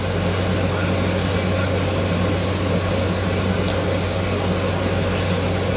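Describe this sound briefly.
A steady low electrical hum.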